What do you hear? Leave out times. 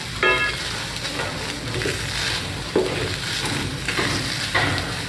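A wooden spatula stirs and scrapes sweet corn kernels around a hot nonstick pan as they dry-roast, with a steady sizzle and many small clicks of kernels against the pan. There are occasional sharper knocks.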